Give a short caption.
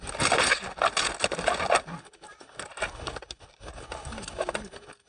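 Sharp knocks of rattan weapons hitting shields and armour in SCA armoured combat.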